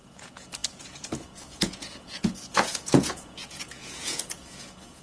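Hard plastic CGC graded-comic slabs clacking against one another as they are pulled out of a cardboard shipping box, a series of sharp knocks with some crinkling of plastic and cardboard rustle.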